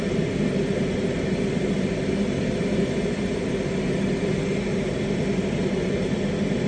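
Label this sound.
gas torch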